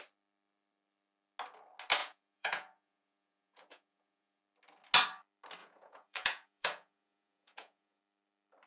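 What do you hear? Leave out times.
Small magnetic balls clicking and snapping against each other as strands and slabs of them are handled and pressed into place.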